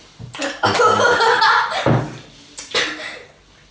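Children's vocal reactions while sucking extreme sour candy: a loud breathy outburst from about half a second to two seconds in, ending in a falling sound, then a shorter one about three seconds in.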